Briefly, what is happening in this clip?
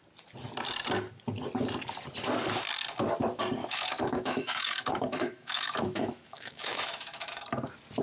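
Socket ratchet clicking in repeated strokes with short pauses, turning the forcing bolt of a crankcase splitter that pushes on the crankshaft and pulls a motorcycle's vertically split crankcase halves apart.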